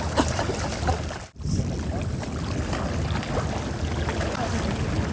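Steady wind rumble on the microphone by the open sea. It cuts out for an instant about one and a half seconds in, then carries on unchanged.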